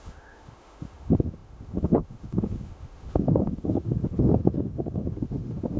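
Irregular rustling and crackling of paper notes being unfolded and handled, along with the rustle of a winter parka. It is sparse at first and grows dense from about three seconds in.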